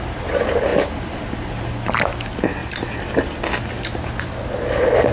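Close-miked eating sounds of chicken soup: a soft blow to cool a spoonful, then scattered small wet mouth clicks and chewing, and a breathy sip from the spoon near the end.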